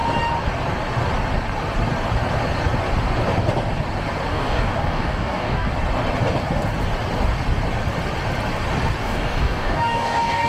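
Moving passenger train heard from inside a carriage: a steady rumble and rattle of wheels on the track. A steady horn tone sounds at the very start, cuts off about half a second in, and sounds again near the end.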